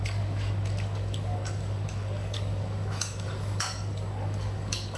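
Light clicks and taps of chopsticks and tableware against plates and a metal rice pot, spaced irregularly, over a steady low hum.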